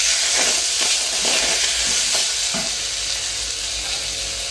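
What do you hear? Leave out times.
Halved tomatoes sizzling in a hot stainless steel pot while a wooden spoon stirs and scrapes them, with a steady hiss and irregular scraping strokes. The heat is too high and is about to be turned back down.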